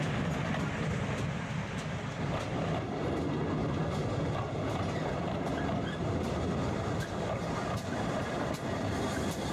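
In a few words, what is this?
steam train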